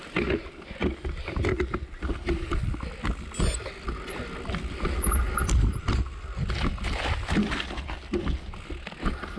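Mountain bike clattering over a rough, rocky moorland trail: irregular knocks and rattles from the bike over a constant low rumble.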